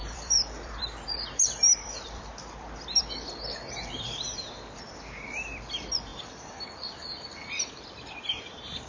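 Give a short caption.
Small birds chirping and singing, many short overlapping calls and trills with a few sharp, loud chirps standing out, heard over a steady hiss.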